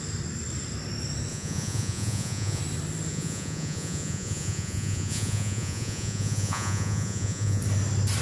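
Insects trilling steadily on two high notes over a low hum, with a few light knocks near the end.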